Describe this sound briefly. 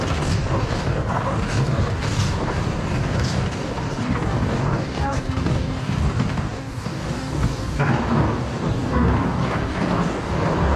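Caterpillar 335 excavator's diesel engine running under load, with irregular clatter and scraping of rock and steel from the machine working stone.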